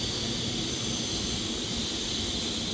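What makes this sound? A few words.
TIG welding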